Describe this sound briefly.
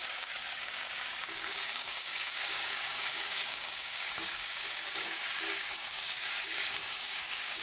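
Raw jackfruit pieces sizzling steadily in hot oil in a kadhai, stirred now and then with a spatula.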